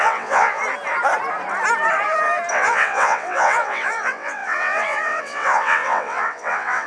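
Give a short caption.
A yard full of sled dogs barking, yelping and howling all at once: a dense, unbroken chorus of many short high calls overlapping one another. This is the excited clamour of sled dogs at harnessing time before a run.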